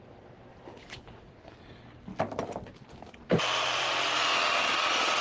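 A few clicks and knocks of handling, then an electric power saw switches on abruptly just past halfway and runs steadily at full speed, sawing through the pig's bone.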